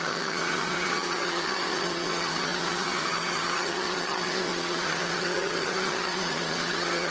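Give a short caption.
Electrolux Contour Chic 1000 W upright vacuum cleaner running on a short-pile carpet setting: a steady motor hum with a high whine. The motor sounds fine.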